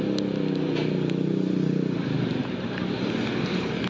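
Motorcycle engine running steadily while riding, with an even hiss of rain and wet-road noise and a few sharp ticks.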